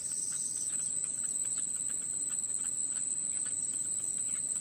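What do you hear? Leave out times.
Steady high-pitched insect drone, as from crickets, running throughout.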